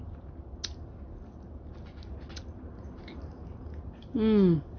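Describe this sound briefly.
A person chewing a ripe strawberry, with soft wet clicking mouth sounds.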